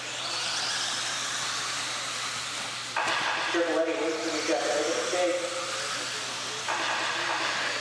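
Electric RC off-road buggies with 17.5-turn brushless motors racing on an indoor dirt track, a high motor whine rising and falling as they accelerate and brake. A voice comes in over it about three seconds in, for a few seconds.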